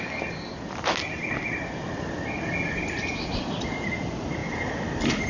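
Outdoor background with repeated high, short chirping calls, and two sharp clicks, one about a second in and one near the end.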